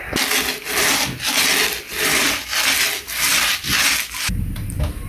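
Wood being worked by hand with a saw or abrasive in steady back-and-forth strokes, a little over two a second, which stop abruptly near the end, giving way to a low hum.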